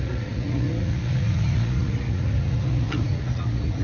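Steady low mechanical hum with even pitched tones, with a single sharp click about three seconds in.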